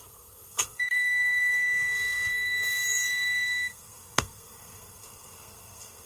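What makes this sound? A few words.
warning buzzer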